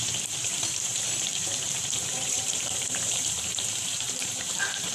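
Besan-batter potato pakoras deep-frying in hot oil in a kadhai: a steady sizzle with small crackles throughout.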